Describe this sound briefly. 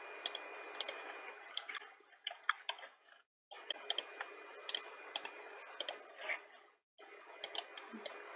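Computer mouse clicking repeatedly while operating 3D modeling software, about twenty sharp clicks spread irregularly and some in quick doubles. A faint hiss cuts in and out in several stretches.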